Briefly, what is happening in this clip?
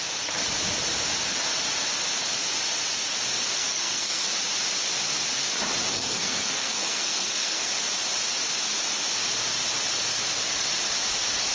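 Waterfall pouring into a pool: a steady, even hiss of falling water.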